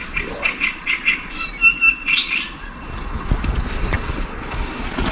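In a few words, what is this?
songbird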